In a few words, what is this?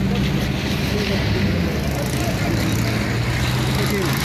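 car engine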